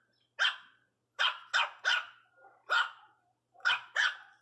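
Miniature pinscher puppies barking in short, high-pitched yaps, about seven in a row with some in quick pairs: a puppy barking because it wants the bone another is holding.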